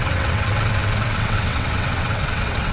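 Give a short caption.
Diesel engines of a Doosan DX55 excavator and a dump truck running steadily while the excavator digs and loads soil.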